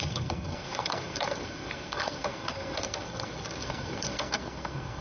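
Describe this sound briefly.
Thin insulated signal wires being handled and coiled.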